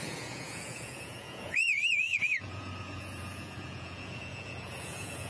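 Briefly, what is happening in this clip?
Heavy truck engines running on a muddy track.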